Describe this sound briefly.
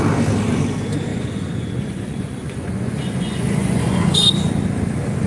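Street traffic noise, with motorcycle engines running close by and passing.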